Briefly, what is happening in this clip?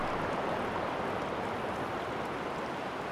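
Ocean surf washing onto a sandy beach, a steady rush of water noise.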